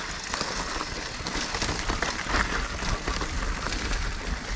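Mountain bike rattling over rough rock gardens: many quick knocks and clatters from the frame and tyres on rock. Wind on the microphone rumbles underneath and grows a little louder toward the end.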